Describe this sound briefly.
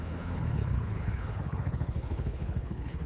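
A motor vehicle passing by.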